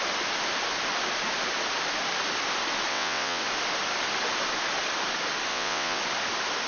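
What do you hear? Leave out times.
Steady, even rush of water falling from a 40-metre waterfall.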